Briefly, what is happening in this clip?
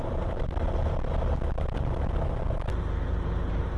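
City bus running, heard from inside the cabin: a loud low rumble with a steady hum.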